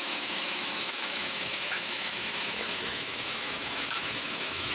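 Chicken breasts sizzling steadily as they fry in a pan, with a couple of light clicks from the tongs.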